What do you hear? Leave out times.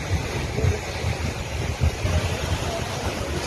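Heavy storm surf crashing over a rock sea wall and washing across flooded ground, with strong wind buffeting the microphone in a deep rumble.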